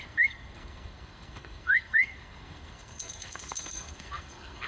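A dog giving short rising whimpers: four quick ones, then two more a second and a half later. A brief rustle of leaves and twigs follows about three seconds in.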